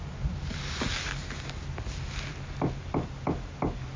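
Four light knocks, evenly spaced about a third of a second apart, near the end, over a faint steady hiss.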